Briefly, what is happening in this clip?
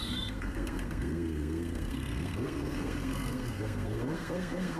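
Kawasaki ZX-10R's inline-four engine being ridden, its revs rising and falling in pitch several times as the throttle is opened and eased.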